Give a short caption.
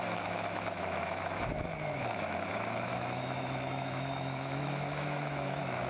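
Electric motors and propellers of a TBS Discovery quadcopter running, faint, with several steady whining tones.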